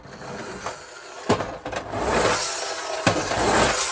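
Friction-gear drive of an Ichiko tin-plate Buick police car whirring as the toy is pushed by hand, with a few sharp clicks along the way.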